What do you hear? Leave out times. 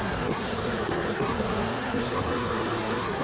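Honey bees buzzing steadily around an open hive while a brood frame is held out of the box. A few short taps sound now and then over the buzz.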